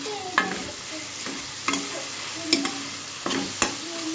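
Spatula stirring and scraping chopped onions and tomatoes frying in oil in a kadhai, knocking sharply against the pan several times over a gentle sizzle on low heat.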